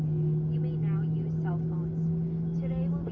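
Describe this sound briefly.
Jet airliner engines heard inside the cabin while the aircraft slows and taxis after landing.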